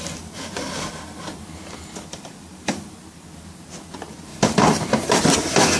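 A cardboard toy box with a clear plastic window being handled and turned over: scattered light rustles and clicks, then a denser run of louder knocks and crinkles about four and a half seconds in.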